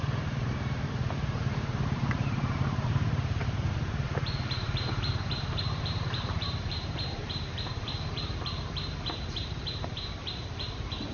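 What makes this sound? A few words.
engine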